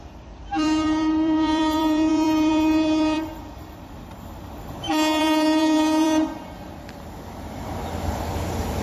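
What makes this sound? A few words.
train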